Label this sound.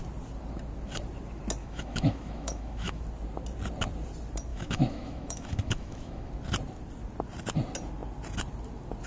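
knife whittling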